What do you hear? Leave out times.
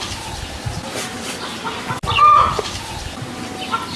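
Chickens clucking in runs of quick repeated calls.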